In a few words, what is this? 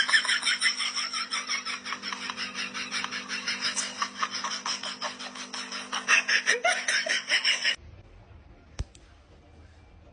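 laughter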